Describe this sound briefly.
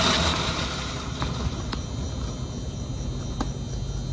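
Tennis ball sounds.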